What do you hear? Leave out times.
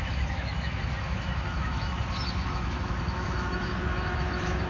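Small birds chirping.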